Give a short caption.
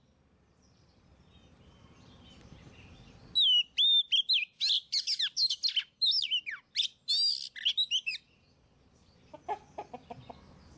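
Oriental magpie-robin singing: loud bouts of quick whistled notes that swoop up and down, four bouts with pauses between them.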